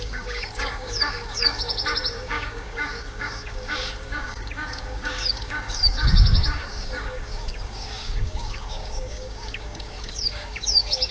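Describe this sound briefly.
Several wild birds calling outdoors.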